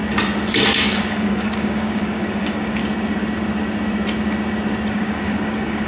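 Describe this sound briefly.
Cloth bag being handled and fitted onto the flour container's plastic ring.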